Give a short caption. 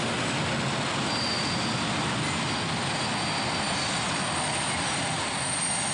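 Freight wagons, sliding-wall covered wagons, rolling past on the rails with wheel rumble and clatter.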